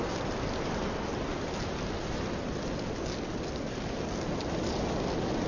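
Steady wind blowing across the microphone, with surf breaking on a beach.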